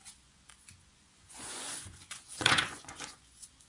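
Tarot card drawn from the deck and slid across the table: a soft swish about one and a half seconds in, then a louder slap as the card is laid down, with a few light clicks of card handling around it.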